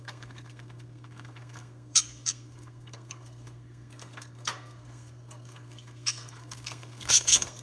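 Scattered sharp clicks and rattles of a wire birdcage as a hand reaches in after a parakeet, with a louder burst of rattling near the end, over a steady low hum.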